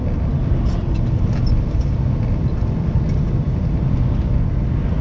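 Steady rumble inside the cab of a Scania V8 lorry on the move: engine and road noise heard from the driver's seat.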